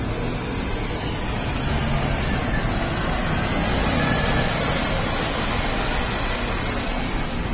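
Three-axle city bus driving past close by: a steady engine rumble with tyre and road noise that swells slightly as it goes by.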